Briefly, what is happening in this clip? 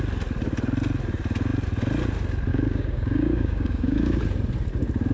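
Dirt bike engine running at low throttle on a rocky downhill trail, its sound rising and falling in quick regular surges, with gravel crunching under the tyres.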